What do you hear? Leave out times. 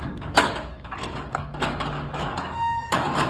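Metal street gate rattling and clanking in irregular knocks as it is worked from inside.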